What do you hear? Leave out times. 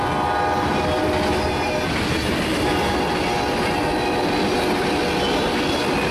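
A diesel freight locomotive's air horn sounds in long blasts over a deep engine rumble.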